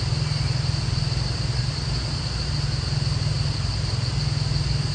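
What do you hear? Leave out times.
Outdoor ambience: a steady high-pitched insect drone over a constant low rumble.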